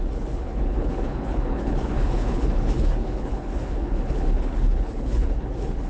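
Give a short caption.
Cabin noise on the upper deck of a new MCV-bodied Volvo BZL battery-electric double-decker bus on the move: a steady low road rumble with frequent knocks and rattles, and a steady high hum. In the latter part a motor whine glides up and down in pitch.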